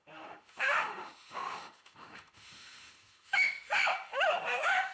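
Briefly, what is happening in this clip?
Border Collie puppy barking.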